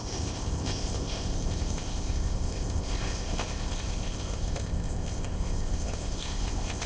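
Steady rushing noise with a low hum, from the equipment around the valve, with a few faint metal clicks from parts of the actuator being handled.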